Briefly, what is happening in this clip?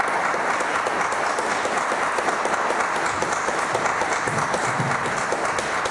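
Audience applauding.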